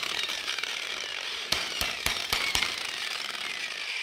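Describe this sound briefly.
Hitachi 115 mm angle grinder with a wire cup brush, its motor cutting in and out with crackles.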